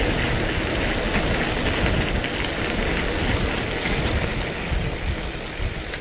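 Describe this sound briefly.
Mountain bike rolling fast downhill on a concrete lane.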